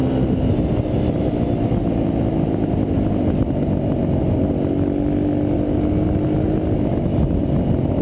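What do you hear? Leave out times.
Dirt bike engine under way, heard from the rider's seat.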